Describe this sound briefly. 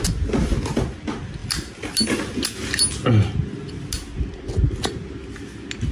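Metal Zippo lighter being handled: an irregular series of sharp metallic clicks and clinks, several ringing briefly.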